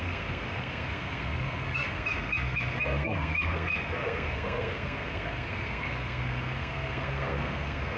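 Southern lapwing (quero-quero) giving a rapid series of about eight sharp, shrill calls, roughly four a second for two seconds: the anxious alarm calling of the parent birds near their chick trapped in a storm drain.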